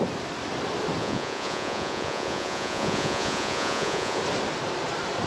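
Wind buffeting an outdoor microphone, a steady rushing hiss with a few low rumbling gusts, about half a second in, around two and a half seconds in and near the end.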